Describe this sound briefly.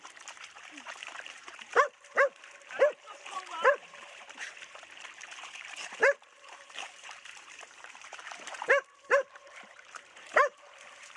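White spitz dogs barking in short, high, sharp barks, about a dozen in irregular bursts, some in quick pairs. Faint splashing of water runs underneath.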